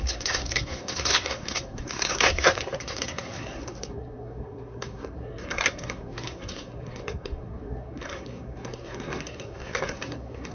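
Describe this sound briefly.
A plastic snack packet crinkling and rustling as it is opened and handled.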